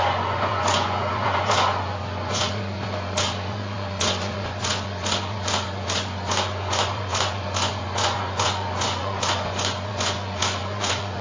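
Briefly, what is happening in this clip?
Pneumatic (ballistic) shockwave therapy handpiece firing.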